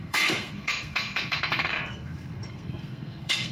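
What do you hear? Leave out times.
Sharp metal knocks and clinks of tools and engine parts being handled.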